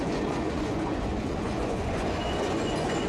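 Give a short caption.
Railroad passenger cars rolling past at close range: a steady rumble of wheels on rail with clickety-clack over the joints. Brief high-pitched wheel squeals come and go several times.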